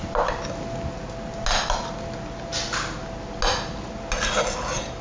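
A metal utensil clinking against a small stainless steel saucepan while cold chunks of butter are broken up in it to melt: a few scattered sharp clinks, the loudest about one and a half seconds in and again near the middle.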